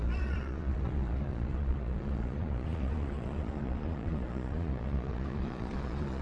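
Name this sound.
crow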